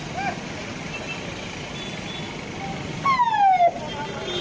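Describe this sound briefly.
Busy street traffic, with vehicles running by and several short horn honks.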